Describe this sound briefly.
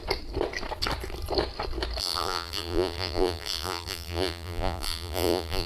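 A person chewing crunchy cold boneless chicken feet salad.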